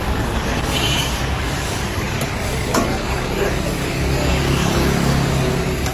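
Steady low rumble of a busy street-food kitchen, with a few sharp clicks of a metal ladle against a large steel cooking pot.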